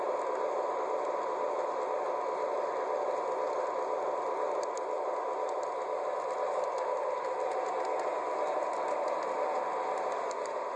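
Model train running along its track, heard from on board: a steady motor whine and wheel rumble, with light clicking in the second half.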